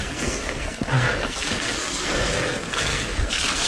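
Mountain bike rolling fast down a dirt forest singletrack: a steady rough rush of tyre and trail noise with low rumble, small knocks and rattles from the bike over the bumps, and wind on the microphone.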